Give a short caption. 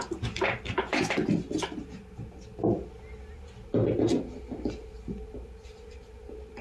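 Japanese spitz puppy moving and playing on a laminate floor.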